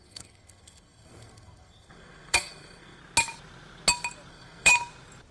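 A hammer drives metal stakes into the ground. Starting about two seconds in, there are five sharp blows, roughly three-quarters of a second apart, each with a short metallic ring. The blow about four and a half seconds in is the loudest.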